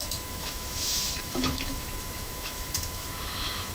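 A few faint computer mouse clicks over low room tone.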